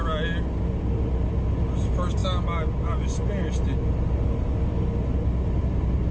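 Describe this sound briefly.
Semi truck's diesel engine and road noise droning steadily inside the cab at highway speed, broken by a few short stretches of a voice.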